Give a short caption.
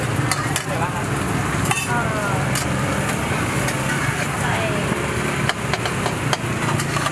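Street-food stall sounds: utensils clicking and scraping as rice and curry are served into a foam takeaway box, over a steady low hum and hiss.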